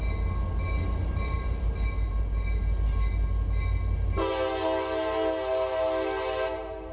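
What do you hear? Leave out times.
CSX diesel locomotive's air horn sounding three long blasts close by.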